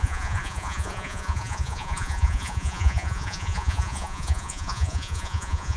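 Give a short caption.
Steady running, trickling water in a shallow tiled tank, over a steady low hum.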